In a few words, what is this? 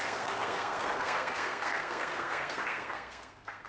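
audience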